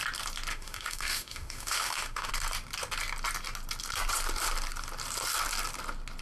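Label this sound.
foil wrapper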